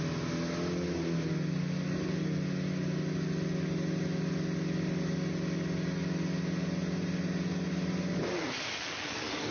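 Engines of street-class drag-racing trucks held at a steady high rev on the start line. About eight and a half seconds in they launch: the steady engine note drops away and turns into a loud rush of noise as the vehicles pull off.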